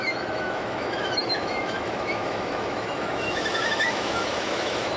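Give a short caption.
EMD E-unit streamlined diesel locomotive running and rolling slowly at low speed, with the steady sound of its diesel engines and running gear. Thin high-pitched brake squeals come and go throughout.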